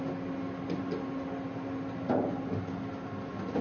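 Steady machine hum holding one low tone, with a few light clicks about a second in and two short, louder scuffing noises about halfway and near the end.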